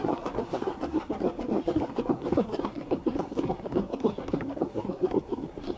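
A hand churning soapy water in a plastic bucket, quick irregular splashes and sloshes several times a second, as homemade liquid detergent (T-pol) is worked into a thick foam.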